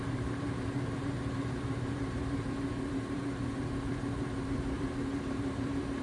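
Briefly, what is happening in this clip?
Ceiling fan running steadily: an even motor hum with a low drone and a higher steady tone, over a soft rush of air.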